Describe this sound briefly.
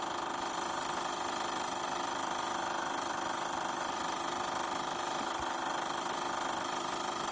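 Super 8 film projector running, a steady mechanical drone made of several constant tones, with no film soundtrack playing.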